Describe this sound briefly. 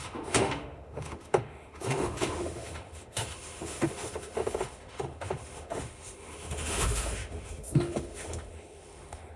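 Irregular rubbing, scraping and knocks as a ribbed rubber drive belt is worked by hand around a tumble dryer's steel drum while a replacement belt is fitted.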